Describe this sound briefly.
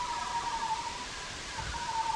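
Bearded seal trilling underwater.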